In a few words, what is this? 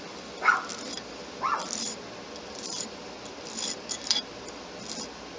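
hand sanding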